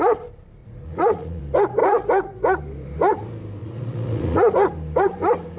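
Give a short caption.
Two guard dogs barking at someone outside their wire fence.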